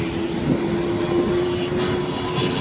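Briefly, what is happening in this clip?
Steady hiss of light rain and distant city traffic.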